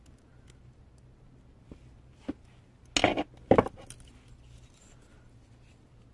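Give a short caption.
Small metal clicks from pliers and a split key ring being handled.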